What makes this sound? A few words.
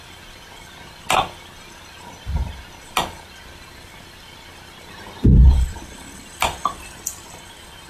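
computer mouse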